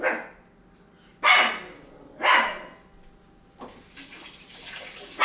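A pet dog barking in single barks: four barks, the second and third about a second apart and the last, near the end, the loudest.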